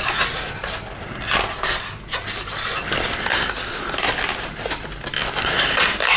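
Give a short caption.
Radiosonde's polystyrene foam casing being prised and broken open by hand.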